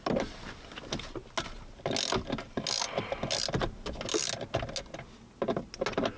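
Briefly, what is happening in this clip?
Socket ratchet wrench clicking in short, irregular bursts as a 9/16 socket backs off the nuts on a battery isolator's terminal studs, with small metal scrapes and clinks of the tool.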